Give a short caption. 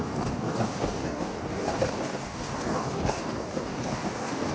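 Wind noise on the microphone over small waves lapping and splashing against the rocky shoreline.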